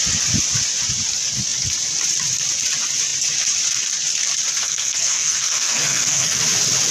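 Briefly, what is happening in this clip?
Hailstones falling and pattering on the paving and ground.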